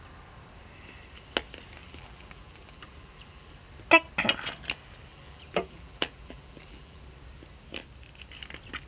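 Scattered light clicks and taps of plastic toy horse figurines being handled and set down on a wooden plank, over a faint steady hiss.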